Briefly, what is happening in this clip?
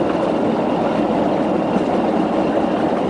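Replica B6-type miniature locomotive running slowly along the rails, a steady rolling noise of wheels on track.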